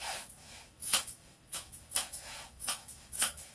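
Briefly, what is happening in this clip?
Grooming scissors snipping a Yorkshire terrier's facial hair.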